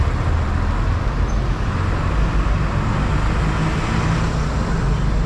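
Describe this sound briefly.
City street traffic heard from a car stopped at an intersection: a steady low rumble of idling engines.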